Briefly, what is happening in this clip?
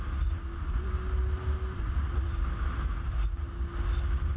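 Inline-four sport bike engine at a steady freeway cruise, buried in heavy wind noise on the camera microphone.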